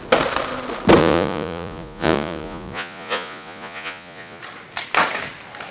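Skateboard on asphalt: a series of sharp knocks from the board, the loudest about half a second in followed by the rumble of its wheels rolling. The later knocks are fainter as the board moves away.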